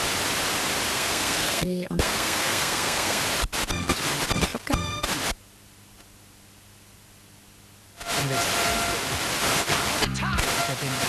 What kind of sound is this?
Sound effects > Objects / House appliances
Radio static 2
Radio static that was recorded sometime in 2022 using a Zoom H1 plugged into the aux output of a Tivoli analog radio.
am, fm, frequency, radio